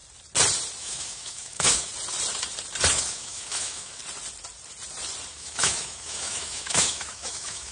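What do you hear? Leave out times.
A sharpened garden shovel swung into raspberry canes, chopping them down with a swish and rustle of stems and dry leaves.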